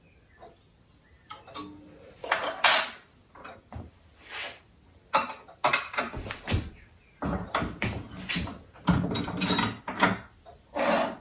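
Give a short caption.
Metal-on-metal handling at a bench vise as a thin metal strip coiled on a brass rod is worked and the rod is freed: irregular scrapes and clinks.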